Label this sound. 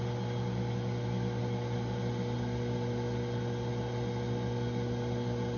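potter's wheel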